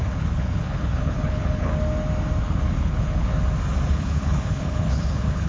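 Kobelco hydraulic excavator's diesel engine running steadily as a low rumble, with a faint steady whine above it.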